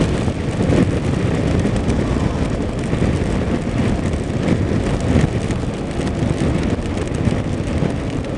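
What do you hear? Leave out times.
Kawasaki KLR single-cylinder dual-sport motorcycle riding at road speed in rain: a steady rush of wind noise over the engine and the tyres on wet pavement.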